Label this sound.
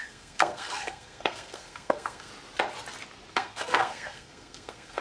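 mud pan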